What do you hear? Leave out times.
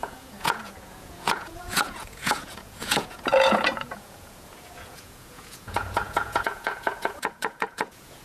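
Large kitchen knife chopping food on a thick wooden cutting board, through carrots and raw beef: a few separate strokes.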